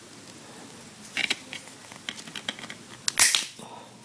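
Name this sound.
filing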